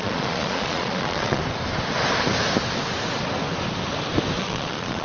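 Heavy storm surf surging and breaking against a rocky shoreline, with strong wind buffeting the microphone. The wash of the waves swells loudest about two seconds in.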